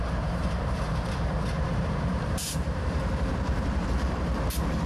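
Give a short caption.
Freight train cars rolling steadily past, steel wheels rumbling and clattering on the rails, with occasional sharp clicks.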